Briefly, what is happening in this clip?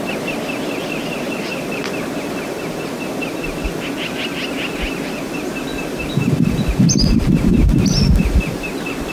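Outdoor ambience at open water: a steady wash of water and wind noise.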